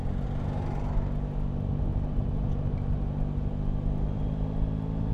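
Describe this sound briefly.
Motorcycle being ridden, with wind rumble on the microphone.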